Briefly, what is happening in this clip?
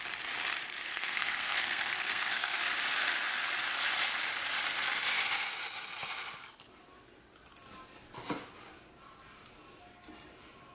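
A cardboard box of Kraft Dinner handled and opened, with scattered clicks and rustles.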